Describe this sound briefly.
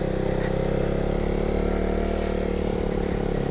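KTM 390 Duke's single-cylinder engine running as the motorcycle rides a dirt and gravel track, its pitch rising and falling with the throttle.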